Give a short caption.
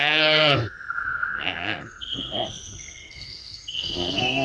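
Animal calls: long bleating cries with a falling pitch.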